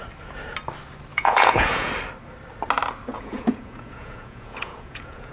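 Metal and plastic parts knocking and clicking as the take-up reel's drive unit and its bracket are handled against the printer stand's crossbar: one louder clunk about a second in, then a few light clicks.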